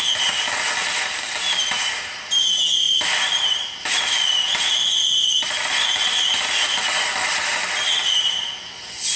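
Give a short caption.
Fireworks going off in quick succession: a loud, dense crackling hiss with a wavering high whine running through it, and fresh bursts cutting in suddenly several times.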